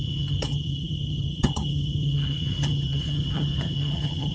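Crickets trilling in one unbroken, steady high tone over a low steady rumble, with a few faint clicks.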